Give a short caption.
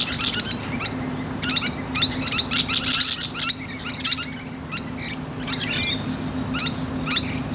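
Musk lorikeets chattering.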